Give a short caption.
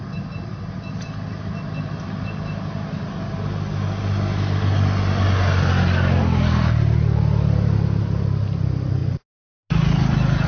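A motor vehicle passing by.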